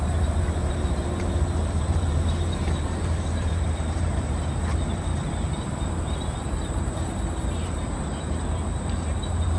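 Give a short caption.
Outdoor city-park ambience: a steady low rumble of distant traffic under a constant high insect drone.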